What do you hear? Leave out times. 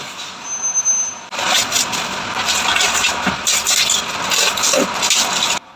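A few knocks and rustles as packaged groceries are handled over a stainless-steel sink.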